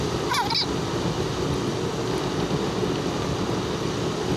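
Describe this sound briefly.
Steady engine and road rumble heard inside a moving vehicle at night, with three short high squeaks that bend in pitch.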